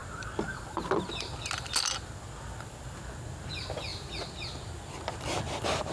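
A few knocks of things set down on a bamboo table, the loudest about two seconds in, while a bird chirps a quick run of short falling notes in the middle. Near the end a knife starts cutting into the thick rind of a pomelo.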